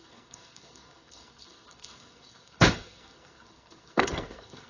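Two sharp knocks about a second and a half apart, the second followed by a brief clatter: sockets and a plastic socket case being handled in a steel toolbox drawer.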